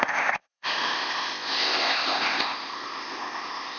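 Audience applause that cuts off abruptly about half a second in. After a brief silence, a steady rush of water follows.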